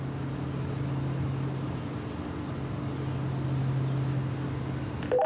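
Low steady hum from an idle Motorola XPR 4550 DMR mobile radio between transmissions, then a short two-note beep near the end as an incoming station's call comes through.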